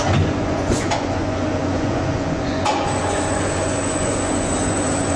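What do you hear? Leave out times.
Assembly-line machinery: a steady electric hum with scattered sharp clicks and knocks from tooling.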